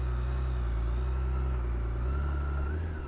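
BMW K1600GTL's inline-six engine running as the bike rolls along at low speed: a steady low drone that rises slightly about two and a half seconds in, then eases off just before the end.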